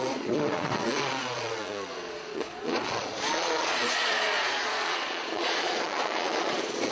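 Freestyle motocross dirt bikes revving hard, their engine note climbing and then falling away several times over as riders throttle up the ramp and come off the gas. A few short sharp knocks come in between.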